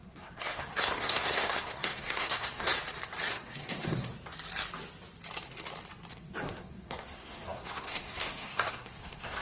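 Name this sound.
parchment paper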